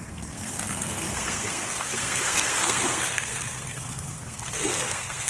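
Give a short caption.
River water lapping and splashing at the shore, with wind on the microphone coming and going in gusts over a steady low rumble.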